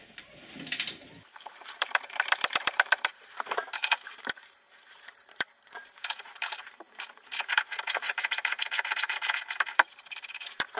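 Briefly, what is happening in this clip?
Hand ratchet wrench clicking in several quick runs as engine-mount bolts are worked from under the car, with metallic clinks, rattles and a scrape in between.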